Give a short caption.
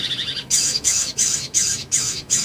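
Male sunbird (sogok ontong) singing in rapid, high-pitched trilling and chattering phrases, with long dense runs broken by short chips and pauses.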